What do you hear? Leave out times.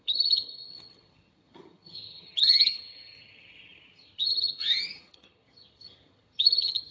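A small finch calling.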